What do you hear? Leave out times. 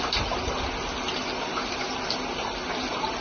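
Water running steadily from the tap into a shallow bath, a continuous even gush, with a few light knocks here and there.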